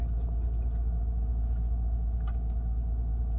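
Fishing boat's engine running steadily at idle, low and even, with two brief clicks, about half a second and two and a half seconds in.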